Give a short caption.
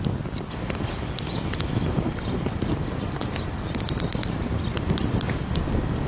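Wood fire crackling in a small folding metal camp stove.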